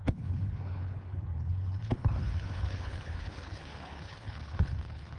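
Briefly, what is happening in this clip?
Aerial firework shells bursting overhead: about eight sharp bangs at irregular intervals.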